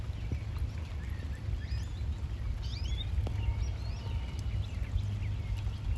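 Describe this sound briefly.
Songbirds chirping and singing: many short, high calls and trills scattered throughout, over a steady low background of rain and outdoor noise.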